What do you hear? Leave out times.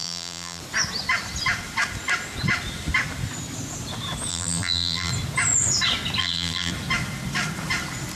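Birds calling around a pond: scattered high chirps and long runs of rapid rattling calls.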